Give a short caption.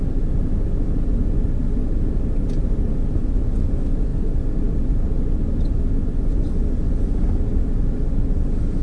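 Steady low rumble of a vehicle going through an automatic car wash.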